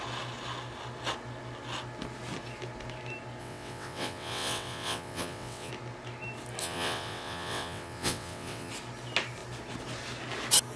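Utility knife blade cutting through leather on a cutting mat: short scraping strokes, with scattered sharp clicks and taps as the leather is handled. A low steady hum runs underneath.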